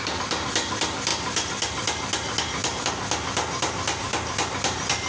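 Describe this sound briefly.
Mechanical power hammer striking a red-hot axe head held in tongs.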